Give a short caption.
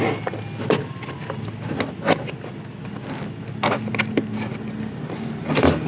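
A few sharp plastic clicks and knocks, spread out, as a pressure washer's plastic housing is handled and a wire connector is worked loose from its power switch.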